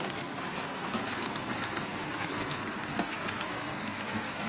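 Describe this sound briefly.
Märklin H0 model trains running on metal M-track: a steady rolling clatter of small wheels on the rails, with the hum of the running gear.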